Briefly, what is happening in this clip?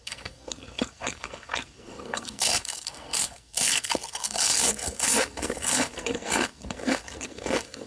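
Close-miked eating sounds: crisp, crackling bites and chewing of fried seaweed chips (gim-bugak), mixed with softer chewing of fried rice.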